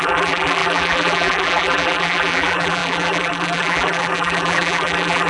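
Antonov twin-turboprop airliner's engines running on the runway: a steady propeller-and-turbine drone with a low steady hum underneath.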